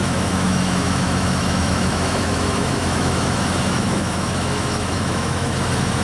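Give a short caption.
Bruce SGV-60 hydraulic vibratory pile hammer running as it drives a steel sheet pile: a loud, steady mechanical drone.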